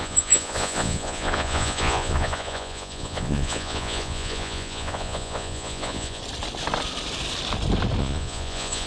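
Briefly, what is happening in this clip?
Cyclocross bike ridden over a leaf- and pine-needle-covered dirt trail: tyres rolling over the ground, with frequent rattling knocks from the bike over bumps and wind rumbling on the microphone.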